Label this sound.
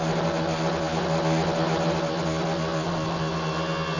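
tricopter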